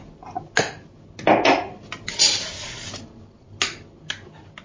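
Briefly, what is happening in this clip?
Metal spoon clinking and scraping against a glass bowl while stirring yogurt sauce: a string of separate taps and clicks.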